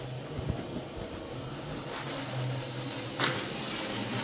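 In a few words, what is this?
rumble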